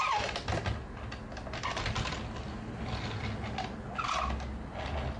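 Light, irregular clicking and rattling of a Lego-brick frame on small plastic wheels as it is pushed and handled on a wooden tabletop. There is a cluster of clicks near the start and another about four seconds in.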